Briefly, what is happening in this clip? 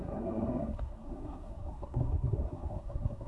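Muffled underwater sound picked up through a GoPro's waterproof housing while a snorkeler swims: a continuous low rumble with crackling and clicking of water moving against the housing.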